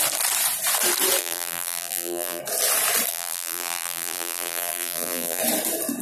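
Plastic courier mailer crinkling and rustling as hands dig into it and pull out the wrapped box, a dense crackle that thins out near the end.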